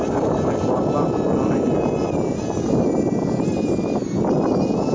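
Electric ducted-fan motor (4200 kV EDF) of a radio-controlled boat running, a steady high-pitched whine that wavers slightly in pitch, over a loud rushing noise.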